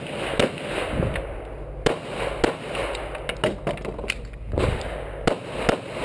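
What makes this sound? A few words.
handgun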